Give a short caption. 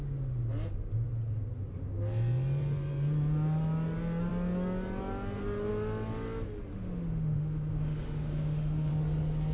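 Mazda Miata race car's four-cylinder engine heard from inside the cockpit, running hard at steady high revs.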